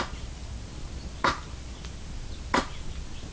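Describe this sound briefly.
A cleaver chopping eel into pieces on a round wooden stump chopping block.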